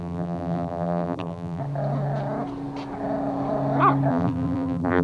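Pomeranian puppy growling in rough stretches while tugging on a rope toy, with a couple of short higher-pitched yips in the second half.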